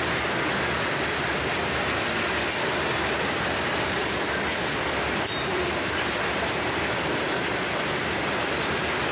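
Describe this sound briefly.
Freight train of covered hopper cars rolling past close by: a steady, loud noise of steel wheels running on the rails, with faint high-pitched wheel squeal.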